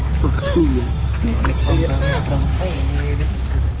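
A person talking over a steady low rumble.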